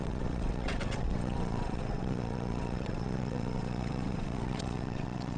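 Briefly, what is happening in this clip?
RC speedboat's UL-1 brushless electric motor running at low power, a low hum rising and falling as the boat limps in on batteries that may be spent. A few faint clicks.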